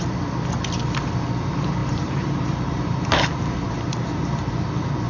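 Steady low mechanical hum of kitchen equipment, with faint scattered clicks and one sharper click about three seconds in as a knife scores a raw pork ham in a plastic tub.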